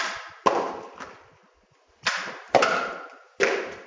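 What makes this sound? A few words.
knocks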